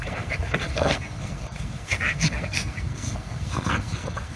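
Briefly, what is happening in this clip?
An Alaskan Malamute and a German Shepherd puppy play-fighting: dog panting.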